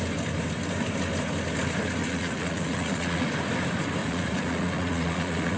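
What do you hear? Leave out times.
Kubota DC-105X rice combine harvester's diesel engine and threshing machinery running steadily as it cuts through the rice.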